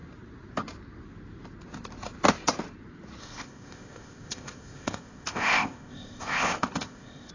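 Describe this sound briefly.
Metal camping cups and a flask being handled: sharp clinks and knocks.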